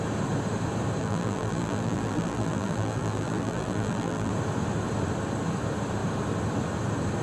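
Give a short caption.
Steady, unchanging cabin noise inside a Cessna Citation Mustang light jet in flight: rushing airflow mixed with the hum of its twin Pratt & Whitney PW615F turbofans.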